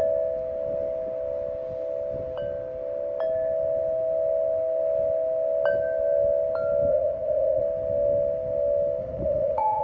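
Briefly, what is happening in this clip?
Clear crystal-glass tube chimes struck one at a time with a soft mallet, about seven strikes spread out unevenly. Each note rings on over a steady, slowly pulsing hum of the lower tubes still sounding.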